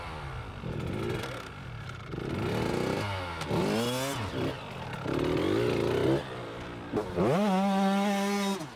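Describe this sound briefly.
Small dirt bike engine revving up and down over and over as it is ridden.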